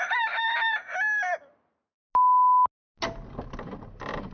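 A high, pitched animal-like call in several quick swooping notes over about a second and a half. Then a single short, steady, loud beep, followed by a busy noisy stretch with scattered clicks.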